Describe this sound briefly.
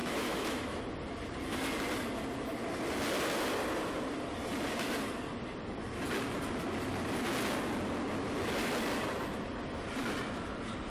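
Double-stack container well cars of a freight train rolling past close by: a loud, steady rumble of wheels on rail.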